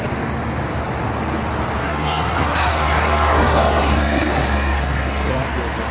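Motorway traffic going by: tyre and engine noise from passing cars and trucks, swelling about four seconds in as a vehicle passes close. A brief sharp hiss about three seconds in.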